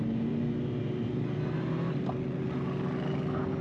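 Motorcycle engine running at a steady, even speed while being ridden, with road and wind noise.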